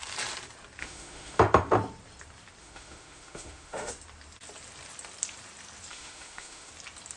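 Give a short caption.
Dried puya and morita chiles frying in hot olive oil.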